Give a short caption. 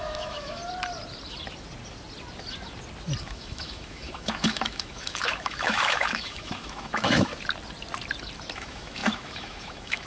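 Hands splashing and squelching through shallow muddy water.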